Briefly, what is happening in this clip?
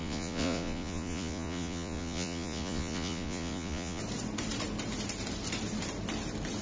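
Light, irregular clinks of a metal whisk and utensils against a stainless steel mixing bowl, over a steady low background hum.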